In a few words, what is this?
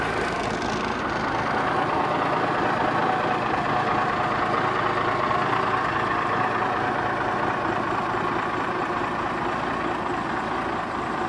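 truck engine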